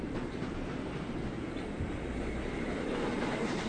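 Steady running noise of a moving passenger train heard from inside a compartment, a low rumble of wheels on the rails.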